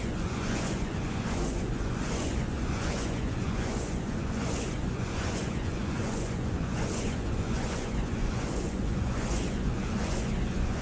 warns, skarlerdyk: wind turbine - the city, the country & me: wind turbine
wind turbine
the city, the country & me: june 15, 2014